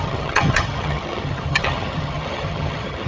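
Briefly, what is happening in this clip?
Sharp metallic clicks and clinks, about eight, irregularly spaced and some in quick pairs, from hand tools and steel suspension parts being handled at a car's front wheel hub.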